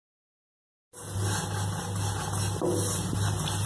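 Complete silence for about the first second, then a faint steady hum with two light taps of a wooden spatula against a pan while dry moong dal filling is stirred.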